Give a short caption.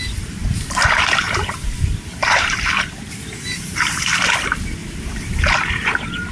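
Wading steps through shallow water among rice plants.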